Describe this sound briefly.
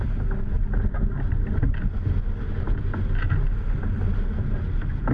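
Wind buffeting the microphone of a camera mounted on a heeled racing sailboat, over the rush of water streaming past the hull.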